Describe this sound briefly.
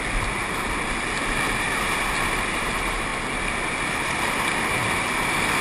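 Whitewater rapids on the Arkansas River rushing steadily around a paddle raft.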